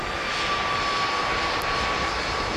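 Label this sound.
jet airliner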